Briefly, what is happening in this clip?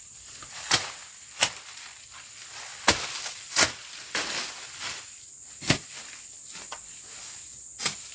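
Machete slashing through undergrowth.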